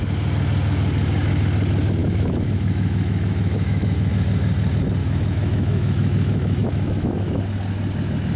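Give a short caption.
Steady low drone of ships' diesel engines, a stack of engine tones running evenly, with wind noise on the microphone.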